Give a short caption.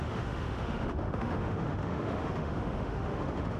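Steady, loud rush of wind through the open door of a skydiving jump plane in flight, mixed with the aircraft's engine and buffeting the microphone.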